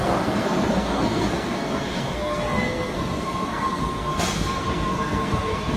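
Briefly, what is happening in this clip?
MBTA Red Line subway train running through the underground station, its motors and wheels on the rails, with brief high whines at times.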